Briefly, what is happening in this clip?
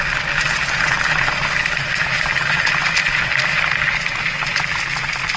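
Electric mountain bike tyres rolling uphill over loose, stony ground.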